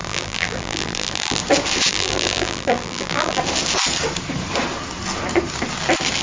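Four-day-old Belgian Malinois puppies wriggling and nursing on a fabric duvet: soft rustling and crinkling of the bedding, broken by a few faint squeaks and grunts.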